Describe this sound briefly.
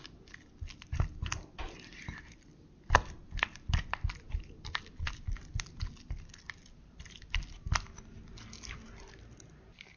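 Silicone spatula stirring and mashing soft cream cheese in a glass bowl: irregular squelching strokes with light scrapes and taps against the glass.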